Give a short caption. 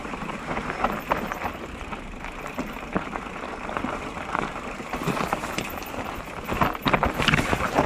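Mountain bike rolling down a rocky dirt singletrack: tyres crunching over loose stones, with frequent clicks and rattles from the bike.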